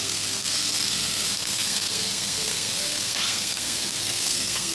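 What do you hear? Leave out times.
Lobster and scallops sizzling on a hot steel teppanyaki griddle, with light clicks of a metal spatula and tongs turning them.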